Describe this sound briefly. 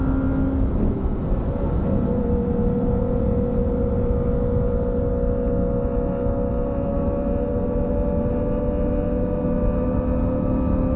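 Sport motorcycle engine running at cruising speed.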